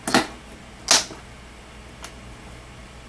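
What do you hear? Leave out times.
Clear plastic packaging handled in the hands, giving a few separate sharp crackles.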